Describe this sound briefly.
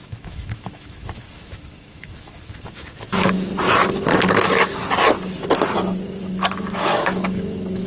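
Hands handling solar panel cables at a plastic roof cable entry gland: scraping, rubbing and sharp clicks of cable and plastic.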